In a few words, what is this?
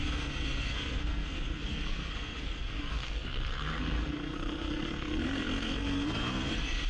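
dirt bike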